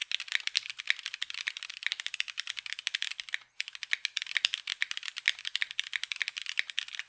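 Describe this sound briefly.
Fast continuous typing on a compact mechanical keyboard fitted with stock Keyfirst Cream linear switches, made by Gateron: a dense clatter of keystrokes with a few brief pauses.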